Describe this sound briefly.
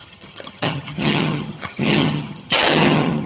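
Shotgun fired in rapid strings, each shot a sharp blast with a long echoing tail.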